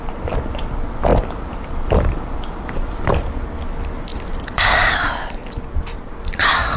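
A person gulping beer from a can close to the microphone, with about four swallows spaced roughly a second apart. Then two breathy exhales of almost a second each after the drink.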